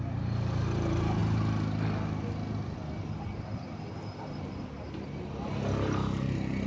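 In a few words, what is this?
motorcycle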